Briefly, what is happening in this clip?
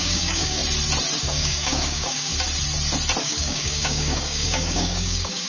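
Diced potatoes sizzling in hot oil with spices as they are stirred and sautéed in an enamel pot, with short scrapes and taps of the spatula against the pan.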